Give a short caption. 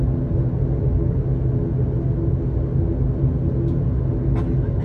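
ATR 72-600's Pratt & Whitney PW127M turboprop engine and propeller droning steadily at taxi power, heard from inside the cabin.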